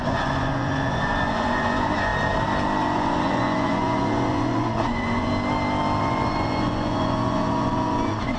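VW Corrado VR6 race car's VR6 engine at hard throttle, heard from inside the cabin. Its note climbs slowly and is broken briefly about four times as the revs jump.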